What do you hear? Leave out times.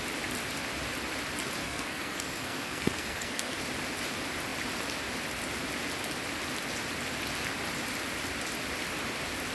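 Steady rain falling on a paved street and leafy plants, an even hiss of drops throughout.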